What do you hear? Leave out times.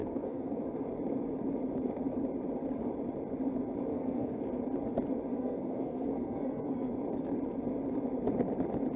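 Steady wind and rolling road noise on the microphone of a camera carried on a moving bicycle.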